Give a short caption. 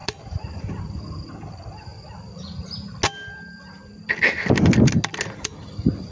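Handling noise from a scoped hunting rifle being swung while aiming.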